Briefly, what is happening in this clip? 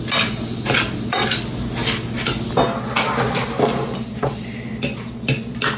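A utensil clinking against a mixing bowl.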